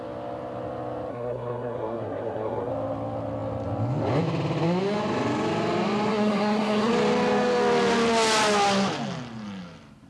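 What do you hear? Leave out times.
Pontiac Super Stock drag car's engine held at high revs on the starting line.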